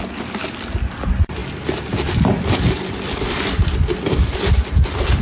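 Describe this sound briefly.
Plastic bag and cardboard packing rustling and crinkling as a glass coffee carafe is unpacked by hand, with occasional light knocks.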